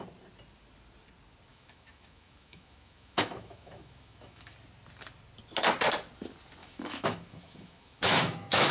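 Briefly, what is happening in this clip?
Steel tools and parts being handled on a steel workbench.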